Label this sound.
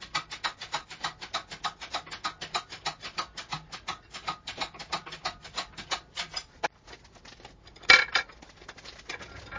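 hoist ratchet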